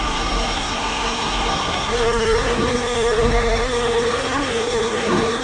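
Sandblasting cabinet running on the suspension pivot shafts: a steady rush of air hiss over a steady hum, which shifts slightly in tone about two seconds in.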